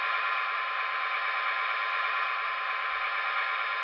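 Paragon 4 sound decoder's EMD GP35 diesel prime mover running steadily, played through the HO-scale model's small onboard speaker, with a constant whine over a hissy engine rumble and no deep bass.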